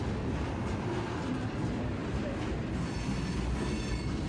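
Freight train cars rolling past close by: a loud, steady rumble and rattle of steel wheels on the rails, with a high wheel squeal coming in about three seconds in for a second or so.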